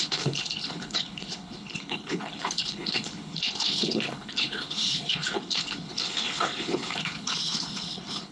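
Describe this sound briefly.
Close-miked eating: a person slurping and chewing glass noodles and braised chicken, with wet mouth sounds and light clicks of chopsticks and spoon against the plastic container.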